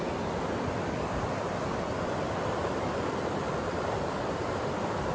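Steady, even rush of a small mountain trout stream running fast over rocks and boulders.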